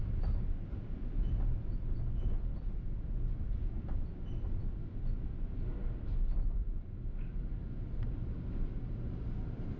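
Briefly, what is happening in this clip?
Inside a moving London bus: steady low engine and road rumble.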